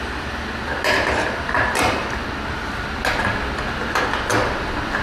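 Sharp metal clicks and light scraping as a fuel level sending unit's lock ring is worked around into place on a new metal fuel tank, about seven irregular clicks over a steady low hum.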